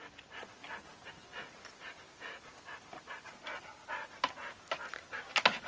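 A 12-year-old husky panting rapidly, about three breaths a second, with a few sharper clicks in the last second and a half.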